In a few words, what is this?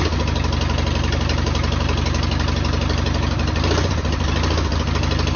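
motorcycle engine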